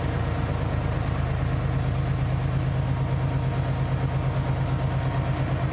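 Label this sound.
locomotive engine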